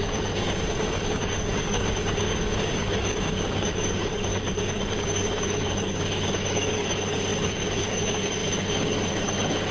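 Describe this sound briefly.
Helicopter running in flight, heard from aboard.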